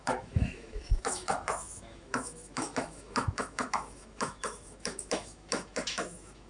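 Chalk tapping and scratching on a chalkboard as an equation is written: a quick, uneven run of sharp taps with scratchy hiss between them, stopping about a second before the end.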